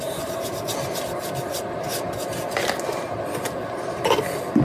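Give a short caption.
Paintbrush stroking and dabbing paint onto a wooden clock case: a soft scratchy rubbing with many small ticks.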